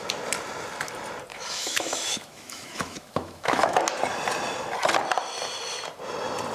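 Eating sounds from a cooked goat's head being pulled apart by hand: meat and skin tearing, with many short, sharp cracks and clicks of bone and cartilage.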